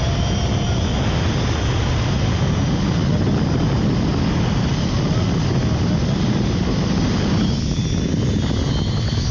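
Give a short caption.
Zip-line trolley pulleys running fast along the steel cable, a loud, steady whirring rush mixed with wind buffeting the microphone.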